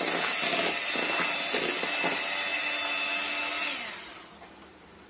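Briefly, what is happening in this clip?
Electric hand mixer running with its beaters churning through a thick whipped-cream ice cream base in a plastic bowl.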